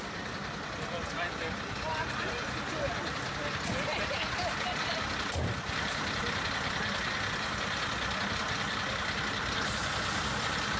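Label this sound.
fire engine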